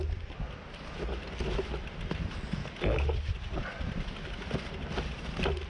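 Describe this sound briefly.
Bicycle rattling and knocking as it rides down over roots and bumps, with wind rumbling on the microphone.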